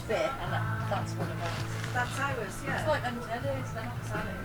Changing sounds along the High Street, Worcester, UK - Shops-People
Recorded during a walk along the High Street shopping area with snatches of conversations, street entertainers and the changing ambient image as I visit locations and change direction.
England, United Kingdom, 4 July